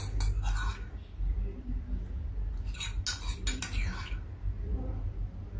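A spoon scraping and clinking against a small bowl as tomato sauce is spooned out of it, in two short spells of quick clicks: one at the start and another about two and a half seconds in.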